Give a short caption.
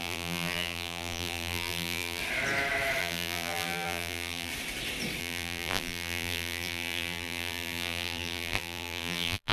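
Sheep bleating.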